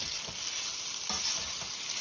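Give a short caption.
Food sizzling as it fries in a pan.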